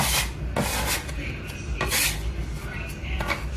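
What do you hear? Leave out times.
Hands kneading a sticky ball of bread dough on a floured granite countertop: irregular rubbing and scraping strokes.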